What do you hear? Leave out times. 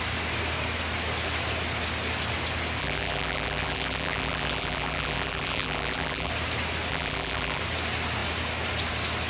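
Steady rain falling, an even hiss of rainfall with scattered individual drop ticks.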